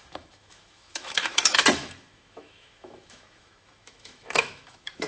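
Racing harness belts being pulled through the slots of a sprint car seat: webbing rubbing and rustling, loudest about one and a half seconds in, with the metal belt hardware clattering against the seat and frame and one short metallic clink near the end.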